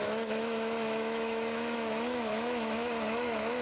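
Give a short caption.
Turbocharged diesel Dodge Ram pickup pulling a sled at full throttle.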